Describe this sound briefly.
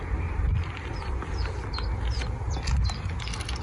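Birds chirping over a low steady rumble.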